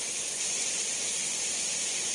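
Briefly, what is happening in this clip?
Heavy rain pouring down in a steady, dense hiss.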